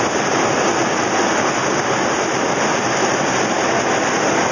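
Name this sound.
factory machinery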